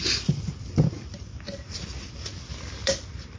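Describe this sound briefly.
Scattered metallic clicks, clinks and knocks of hand tools and parts being handled while fitting a heater hose connector in an engine bay.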